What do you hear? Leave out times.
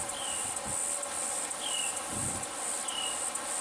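A steady, high, finely pulsing buzz of insects.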